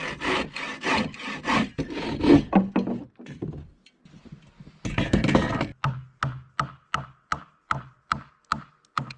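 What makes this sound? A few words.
saw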